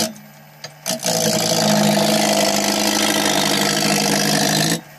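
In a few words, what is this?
wood lathe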